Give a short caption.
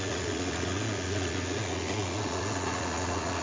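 Home-kitchen cooking sounds over a steady low hum.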